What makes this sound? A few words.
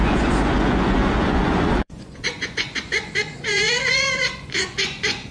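cat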